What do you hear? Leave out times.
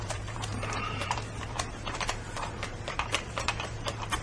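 Hand screwdriver turning screws into a plastic charger case: irregular clicks and ticks as the screws bite and the tip shifts in the heads, with a few short squeaks. A low steady hum runs underneath.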